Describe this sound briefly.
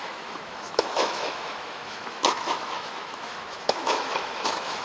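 Tennis rally.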